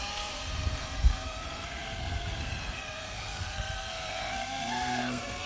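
Small FPV drone's motors and propellers whining steadily as it flies low and slow, the pitch dipping and recovering about four and a half seconds in. A short low thump about a second in.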